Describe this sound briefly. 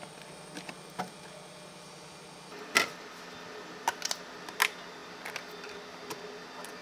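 Printed plastic parts clicking and snapping free as a flexible steel 3D-printer build sheet is bent, in irregular sharp clicks over a steady machine hum.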